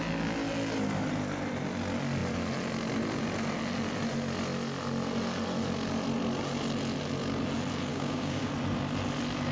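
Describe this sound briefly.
Several dirt-oval racing kart engines running at once as the karts race around the track, a continuous, loud, overlapping engine drone.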